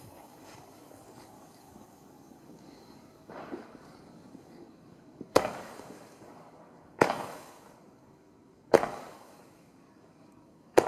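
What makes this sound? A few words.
firework cake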